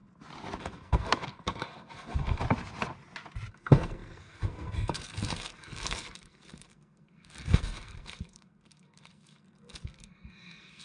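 Packaging being crumpled and torn as a parcel is unboxed, in irregular rustling bursts, with two louder knocks about three and a half and seven and a half seconds in.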